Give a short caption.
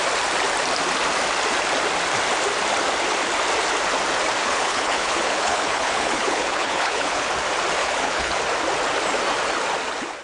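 Shallow forest river running over stones and shallows.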